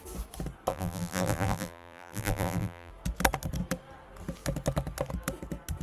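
Computer keyboard being typed on: quick, irregular runs of keystroke clicks, with a short pause about one and a half seconds in.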